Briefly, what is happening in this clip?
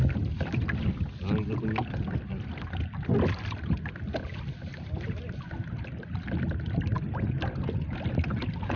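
Sea water lapping and sloshing against the hull of a small drifting boat, with wind on the microphone. A few knocks come through.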